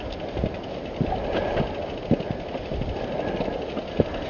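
Mountain bikes being walked up a dirt trail: irregular footsteps and knocks of the bikes jolting over the ground, with a faint ticking from a coasting rear hub.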